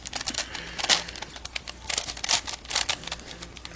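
Plastic V-Cube 7x7x7 puzzle cube being turned by hand: irregular clicks and clatters of its layers turning, with a few sharper ones about a second in and again between two and three and a half seconds.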